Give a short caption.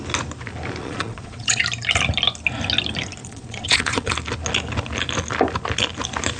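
Close-miked wet chewing and mouth smacking of someone eating raw beef tartare (yukhoe) and raw beef cubes, with many quick irregular smacks and clicks and a few short pauses.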